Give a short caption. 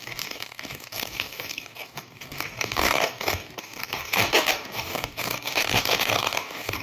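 Clear plastic wrap being crinkled, pulled and torn off a wrapped bundle by hand, in irregular bursts of rustling and crackling.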